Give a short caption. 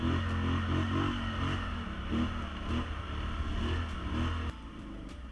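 Polaris Sportsman XP 1000 ATV's twin-cylinder engine running under throttle along a rough dirt trail, the revs rising and falling, with scattered clicks and knocks.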